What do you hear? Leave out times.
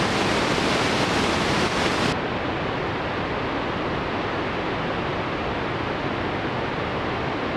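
Iguazu Falls' white water rushing in a loud, steady, even noise.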